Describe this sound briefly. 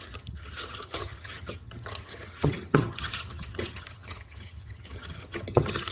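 Hands squeezing and kneading glossy slime loaded with foam beads, sprinkles and glitter: a continuous run of irregular sticky clicks and crackles, with a few louder pops.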